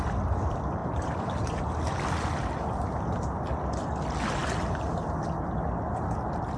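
Lake water lapping and gurgling at the shoreline, a steady noise with small splashy ticks.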